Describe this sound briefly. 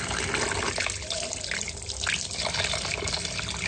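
Kitchen tap running cold water into a glass bowl of scalded chicken pieces, the stream splashing into the water already in the bowl.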